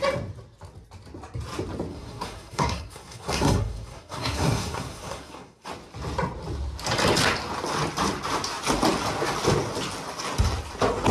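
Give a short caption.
Wooden plank-and-lath partition wall being torn down by hand: boards creaking, cracking and scraping as they are pulled loose, with irregular knocks and clatter as wood and plaster debris land on the rubble-strewn floor.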